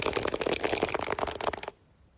Sound effects > Objects / House appliances
ķemme / haircomb
closeup, item